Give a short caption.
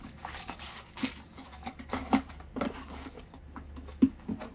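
Handling of a cardboard card box and foil-wrapped baseball card packs: scattered sharp taps, clicks and rustles.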